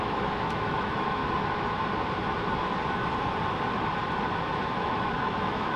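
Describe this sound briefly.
Cabin noise inside an Airbus A220-300 taxiing after landing: a steady rush of engine noise from its Pratt & Whitney PW1500G geared turbofans, with a few held tones.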